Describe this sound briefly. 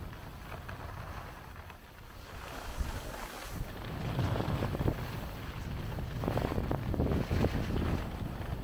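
Wind buffeting the built-in microphone of a handheld DJI Pocket 2 camera while skiing downhill, as a constant low rumble.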